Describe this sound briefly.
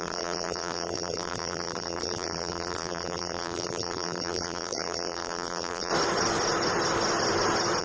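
A cricket chirping steadily: a high note pulsing fast and evenly, over a faint hiss.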